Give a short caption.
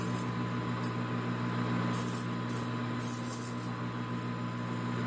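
Metal lathe running at slow spindle speed with a collet chuck turning, a steady motor and gear hum.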